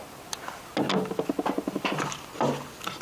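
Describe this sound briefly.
Sheets of paper rustling and flapping as a stack of handouts is sorted, with a string of knocks and handling clatter.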